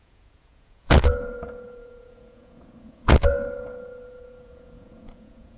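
A shotgun fired twice at a pair of double-trap clay targets, one shot per clay, about two seconds apart. Each shot is followed by a metallic ringing that slowly fades, picked up by a camera mounted on the gun.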